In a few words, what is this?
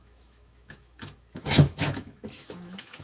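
paper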